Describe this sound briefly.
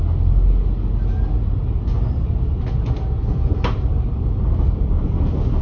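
Volvo B8L double-decker bus with a Volvo D8K-350 diesel engine heard from inside the cabin while driving: a steady low rumble of engine and road.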